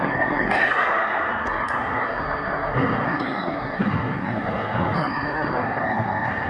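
Handball rally on a four-wall court: a few sharp smacks of the rubber ball off hands and walls, the sharpest about half a second in, with brief shoe squeaks on the hardwood floor, all over a loud steady rushing noise.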